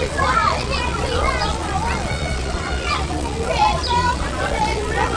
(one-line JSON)
{"title": "Brooklyn Pool", "date": "2010-07-19 00:06:00", "description": "Public Pool Brooklyn, NY (Fort Greene USA 94 degrees farenheit", "latitude": "40.69", "longitude": "-73.97", "altitude": "22", "timezone": "America/New_York"}